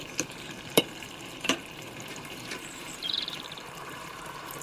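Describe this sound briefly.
Chicken pieces sizzling in spices in a stainless steel pot, with sharp knocks and scrapes from a wooden spoon against the pot as it is stirred. Watery, liquid sounds join the sizzle as tomato and water go into the pot.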